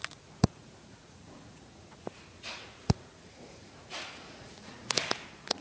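Someone walking on a bare concrete slab: scattered sharp clicks and knocks with soft scuffs between them, and a quick cluster of clicks a little past the middle.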